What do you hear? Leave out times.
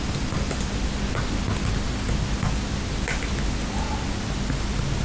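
Computer keyboard keys being typed: a few sharp clicks spaced irregularly, over a steady low hum.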